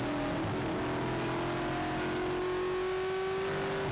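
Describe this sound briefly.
V8 engine of an SCCA American Sedan Camaro race car at speed on track, very loud.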